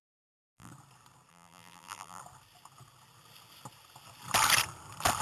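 Surf breaking over a fishing kayak at water level: after nearly a second of silence, a churning wash of water, then two loud crashing splashes as the wave hits, near the end.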